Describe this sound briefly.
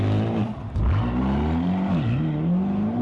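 Ferrari California's V8 engine accelerating hard, its pitch climbing in repeated rising sweeps.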